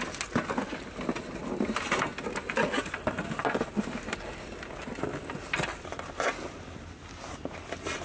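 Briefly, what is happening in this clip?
Knives cutting lemons on a large steel tray: irregular clicks and taps of the blades striking the metal, with clinks of a steel bowl, busiest in the first two-thirds.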